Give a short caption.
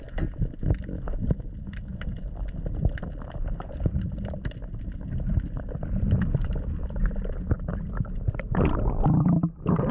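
Muffled underwater noise around a freediver's action camera: a steady low rush of water with constant fine crackling and knocks.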